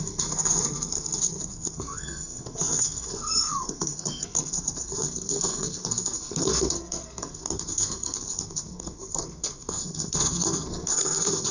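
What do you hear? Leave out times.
Young kittens meowing now and then in short, arching cries, over a constant light scratching and scrabbling of claws on a cardboard box.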